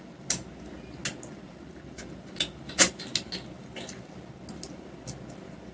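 Wet mouth clicks and smacks of people biting into and sucking ripe mango slices: about half a dozen short, scattered clicks over a quiet background, the loudest about two and a half seconds in.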